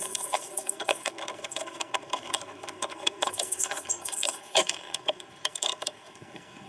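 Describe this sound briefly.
An open-end spanner and steel bolts, nuts and brackets clinking against a steel base plate as parts are fitted and tightened: a run of irregular small metallic clicks and taps.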